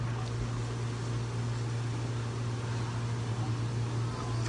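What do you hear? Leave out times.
A person eating chicken wings close to the microphone: chewing and mouth sounds with scattered short clicks and smacks.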